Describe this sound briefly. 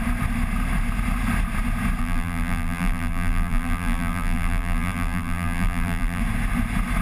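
Flex-wing microlight trike in cruising flight: its engine and pusher propeller running steadily, mixed with wind rushing over the wing-mounted camera.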